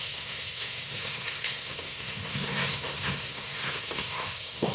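Chopped onions and mushrooms coated in flour frying faintly in lard drippings in a frying pan, sizzling while a wooden spoon stirs them, with a few light scrapes. This is the flour frying briefly before the liquid goes in.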